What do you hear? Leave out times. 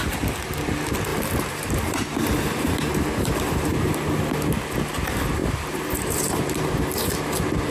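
Cardboard box flaps being handled and plastic bubble wrap rustling and crinkling, with scattered sharp clicks.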